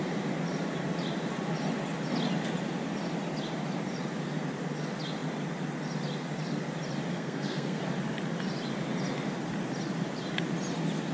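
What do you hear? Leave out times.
Steady rushing outdoor noise.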